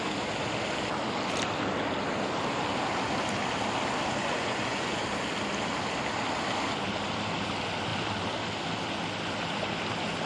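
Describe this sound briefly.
Water pouring over a low concrete spillway into the pool below: a steady, unbroken rushing.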